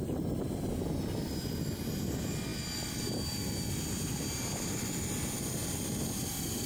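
500-size electric RC helicopter coming down and landing on grass, its spinning rotor giving a loud, steady rush with a thin high whine from the electric motor.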